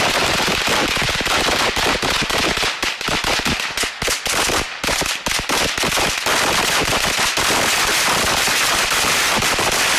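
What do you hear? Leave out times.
A long string of firecrackers going off in a rapid, near-continuous run of loud bangs, with a few brief lulls.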